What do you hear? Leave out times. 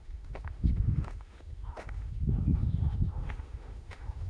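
Footsteps on dry dirt, uneven and scuffing, with short clicks scattered through and a low, gusty rumble on the microphone.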